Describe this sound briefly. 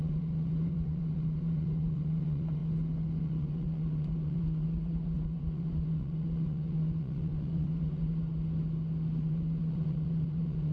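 Cabin noise of a Boeing 737-900's CFM56-7B turbofans at taxi idle, heard from a window seat beside the engine: a steady low hum over a constant rumble.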